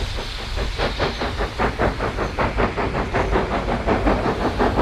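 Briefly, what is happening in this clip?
Steam locomotive working.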